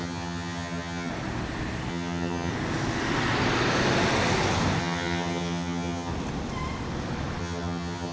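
Street traffic noise, with a vehicle passing close by that swells and fades between about two and a half and five and a half seconds in.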